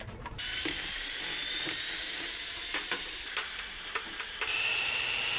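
Electric drill-driver running steadily on the screws of a microwave's metal casing, a steady whine that steps up louder and higher about four and a half seconds in. A few sharp clicks come before the motor starts.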